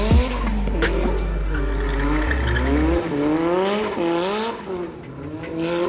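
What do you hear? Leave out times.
A drift car's engine revs up and down over and over as it slides, along with tyre squeal.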